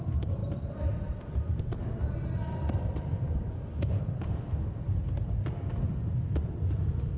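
Bare-foot taekwondo kicks slapping against handheld kick paddles, many short sharp smacks at irregular intervals from several pairs at once, over a constant low thudding and faint voices.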